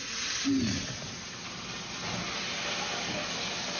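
A steady hiss, with one short low bump just under a second in.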